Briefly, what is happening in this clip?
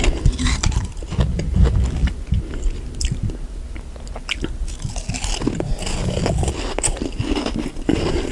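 Close-miked chewing of humidifier freezer frost, a powdery ice, with many irregular crisp crunches throughout.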